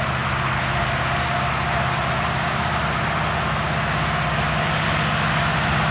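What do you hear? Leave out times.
Diesel locomotives approaching, a Norfolk Southern SD70ACe leading an ES40DC, their engines making a steady low drone that grows gradually louder as they draw near.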